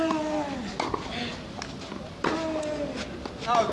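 Tennis ball struck by a racket with a sharp crack, twice, each time with a short falling grunt from the player, and another crack between them. A voice calls out near the end.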